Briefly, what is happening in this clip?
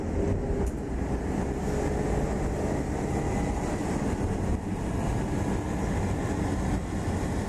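Steady engine and tyre rumble of a vehicle driving along a city road, heard from the moving vehicle.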